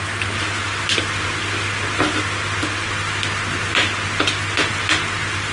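Sphagnum moss being pressed into a thin clear plastic orchid pot around the roots, giving a scatter of light clicks and crackles, several close together in the second half, over a steady faint hiss.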